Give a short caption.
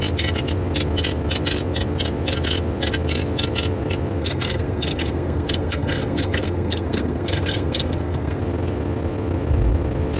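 Torque wrench ratcheting in quick runs of clicks, with short pauses between runs, as it tightens the nuts on ARP main studs in steps toward 60 ft-lb.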